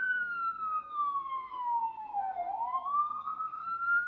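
Emergency vehicle siren wailing: a single steady tone sweeping slowly down in pitch, then climbing back up about two-thirds of the way in.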